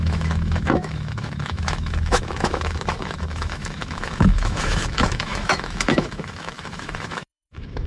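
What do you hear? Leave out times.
Crinkling and rustling inside a tent, with scattered sharp clicks and taps.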